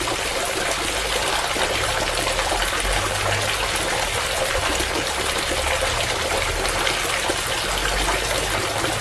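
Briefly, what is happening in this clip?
A thin stream of water pouring steadily from a miniature toy tap and splashing onto wet mud, a continuous trickling splash. A low rumble comes and goes underneath.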